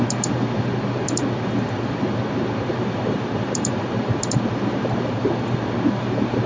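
Computer mouse clicking four times, each click a quick sharp pair of ticks, over faint room tone.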